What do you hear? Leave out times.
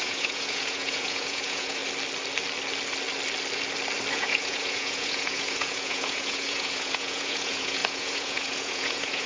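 Bacon-wrapped eye fillet steaks sizzling in butter in a frying pan, with small pops of spattering fat now and then.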